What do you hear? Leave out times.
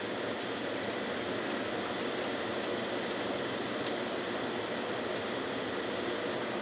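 Molten cast iron pouring in a stream from a tilted furnace spout into a ladle, with a steady rushing, crackling noise.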